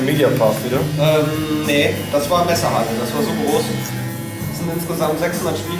at the hairdressers, cologne
talking about radio aporee at the hairdressers.
recorded nov 11th, 2008.